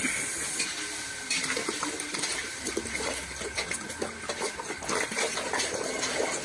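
Water glugging and splashing out of an upturned 2-liter plastic bottle into a basin, with irregular clicks and crackles of the plastic bottle.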